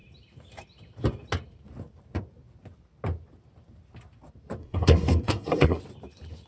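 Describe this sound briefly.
Irregular knocks, clunks and rattles of hard parts being handled and pushed into place, as a car headlight assembly is test-fitted.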